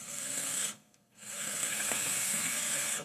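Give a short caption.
A hit from an e-cigarette vape mod with freshly dripped wicks.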